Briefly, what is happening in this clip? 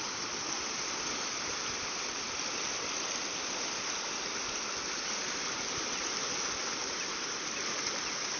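Turbulent white water rushing over concrete sills and blocks in a walled concrete channel, a loud, steady rushing with no let-up.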